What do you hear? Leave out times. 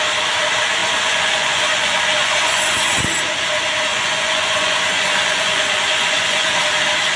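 Sawmill saw running steadily and cutting lengthwise through a large log of dry, very hard bengkirai (yellow balau) timber, a continuous mechanical whir with a steady hum.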